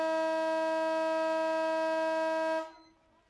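Football ground siren sounding one long, steady, pitched blast that cuts off about three seconds in, the signal that ends a quarter of play.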